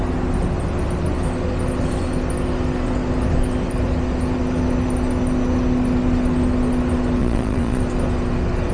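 Walt Disney World monorail running, heard from inside the cabin: a steady rumble and hiss with a low, even hum.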